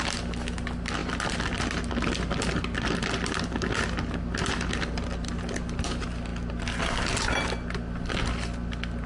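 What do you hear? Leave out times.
Glossy plastic food bags of seafood balls and fish balls crinkling and rustling in irregular bursts as they are cut open and handled, over a steady low hum.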